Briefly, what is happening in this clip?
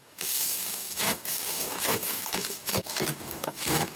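Slime being pressed and squeezed by hand.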